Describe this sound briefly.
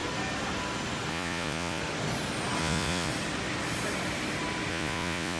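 Steady running noise of a 5-axis CNC wood router in a busy hall.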